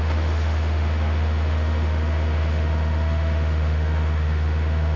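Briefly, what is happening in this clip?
Kioti DK40se diesel tractor engine running steadily.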